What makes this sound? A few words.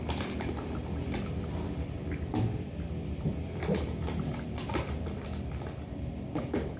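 spoon and can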